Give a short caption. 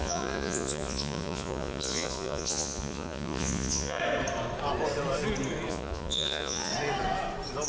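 Futsal ball being kicked and bouncing on a sports-hall court, the hits echoing in the hall, over spectators' chatter.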